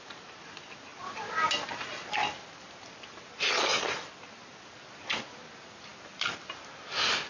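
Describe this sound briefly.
Close-up eating sounds: a man chewing and smacking his lips on rice and pork, with his fingers scooping and scraping food on a steel plate, in short irregular bursts and clicks.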